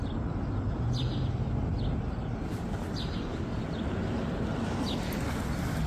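A bird chirping now and then: about five short, falling chirps spread over a few seconds, over a steady low outdoor rumble.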